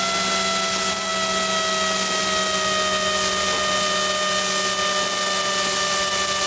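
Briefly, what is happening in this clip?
RV-4's piston engine and propeller droning in the cockpit over a rush of airflow during an inverted spin attempt. The engine note sinks slowly.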